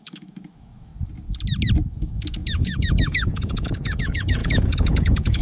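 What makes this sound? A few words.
songbird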